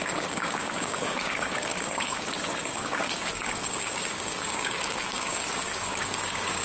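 Spicy hot pot broth bubbling steadily in a large steel pot, with scattered small pops.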